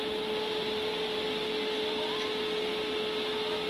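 Steady hum of a blower fan, holding one constant mid-pitched tone over an even rushing noise.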